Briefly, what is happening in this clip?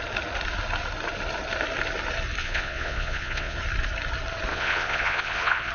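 Electric wheelchair driving along a gravel path.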